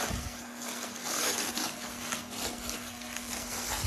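Plastic wrapping rustling and crinkling as china pieces are unwrapped by hand, over a steady low hum.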